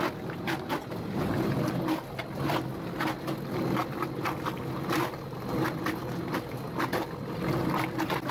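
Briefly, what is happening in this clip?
Motor-driven paint mixer running steadily, its vertical shaft churning distemper slurry in a round mixing tank with a low, even drone.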